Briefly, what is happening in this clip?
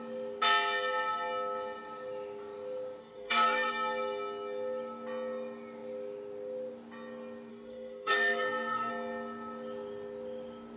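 Church bells, a set cast by Broili in 1921, swung in the Friulian 'a slancio' style.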